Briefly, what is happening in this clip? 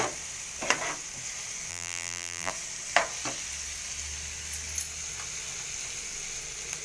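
Diced onion, capsicum and grated carrot sizzling in oil in a frying pan, stirred with a steel spoon that scrapes and clicks against the pan.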